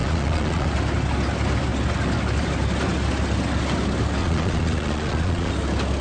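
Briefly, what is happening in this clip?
Engine running steadily, driving an Allis-Chalmers Roto-Baler, a round baler.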